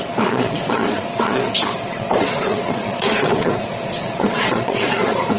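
Wooden spatula stirring thick milk, milk-powder and ghee mixture for khoa in a metal kadai, scraping and knocking against the pan in irregular strokes, two or three a second. It is stirred continuously so the mixture does not go lumpy.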